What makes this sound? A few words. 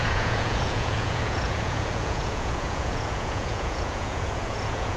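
turboprop airplane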